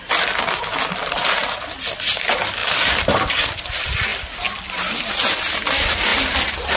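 Thin plastic bags crinkling and rustling as they are handled, in irregular crackles, with one sharper knock about three seconds in.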